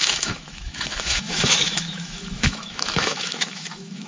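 Scraping and rustling in soil while digging for earthworms, with two sharp knocks about half a second apart a little past the middle.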